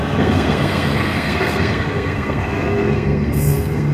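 Double-stack intermodal freight cars rolling slowly past: a steady rumble of steel wheels on the rails, with a low hum that strengthens near the end and a brief high hiss a little after three and a half seconds in.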